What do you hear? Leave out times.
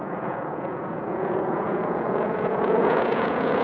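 Lockheed Martin F-35A's single F135 afterburning turbofan in a demonstration flight. Continuous jet roar swells and eases as the jet manoeuvres.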